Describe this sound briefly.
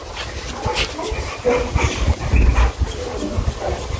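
Dog giving a few soft whimpers.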